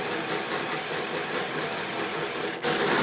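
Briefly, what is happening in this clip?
Cordless drill running steadily as a cobalt metal-drilling bit bores a pilot hole through the metal side of a table saw cabinet.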